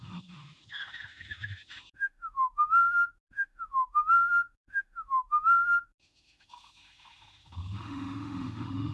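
A motorcycle engine running, then dropping away about two seconds in. In the gap a whistled phrase sounds three times, each a short high note, a dip, then a rising note held briefly. The engine comes back in near the end.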